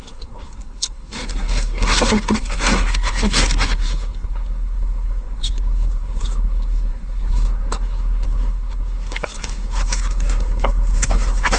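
Close-miked eating: chewing and crunching of vinegary coleslaw and fried chicken, with runs of crackly crunches about one and a half seconds in and again near the end, over a steady low hum.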